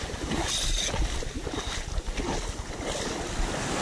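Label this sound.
surf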